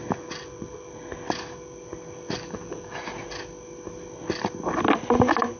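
Handling noise from a phone held in the hand: scattered light clicks and taps, with a brief louder rustle a little past the middle. A faint steady electrical whine runs underneath.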